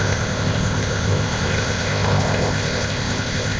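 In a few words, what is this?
lawn mower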